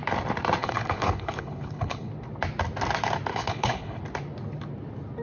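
Plastic wrap being picked at and peeled off a takeout tteokbokki tray, crinkling in two spells of dense crackling, about half a second in and again about two and a half seconds in.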